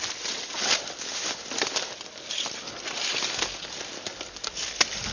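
Dry fallen leaves crunching and rustling under footsteps and a kneeling body: a quick, irregular run of crackles.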